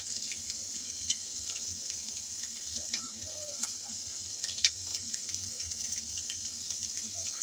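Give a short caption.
Ham and carrot strips frying in oil in a nonstick pan: a steady sizzle with occasional sharp pops and crackles.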